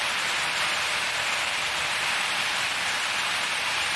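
Steady, even hiss of falling, splashing water.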